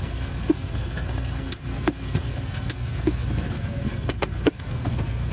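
Steady low hum of a street stall, with light clicks and taps of utensils on stainless steel trays and pots scattered through it, about ten in all and several close together near the middle.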